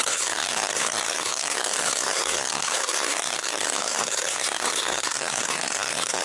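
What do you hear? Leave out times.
Ground fountain firework (a 'cocktail' fountain) spraying sparks, giving a steady, dense crackling hiss.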